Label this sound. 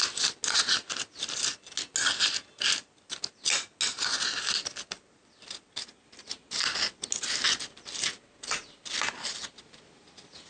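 freezer frost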